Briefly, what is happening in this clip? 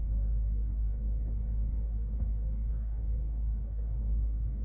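Scania S500 heavy truck driving on the open road.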